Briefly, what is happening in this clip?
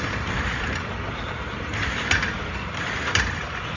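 Automatic self-adhesive labeling machine running.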